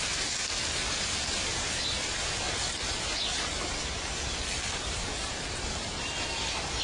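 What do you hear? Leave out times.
Outdoor ambience: a steady hiss with a few short, high bird chirps now and then.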